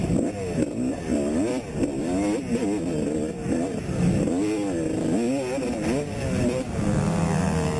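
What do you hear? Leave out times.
Motocross dirt bike engine revving hard and easing off over and over.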